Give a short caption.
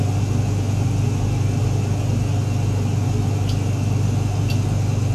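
A small water-circulation pump runs with a steady low hum.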